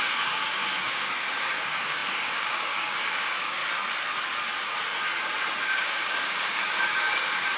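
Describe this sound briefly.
Model railway trains running round the track: a steady whirring hiss from the small electric locomotive motors and the wheels rolling on the rails.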